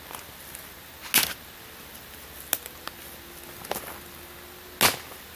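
Dry pine twigs and dead wood snapping as they are broken and pulled up by hand: two sharp cracks, about a second in and near the end, with a few lighter clicks and crackles between.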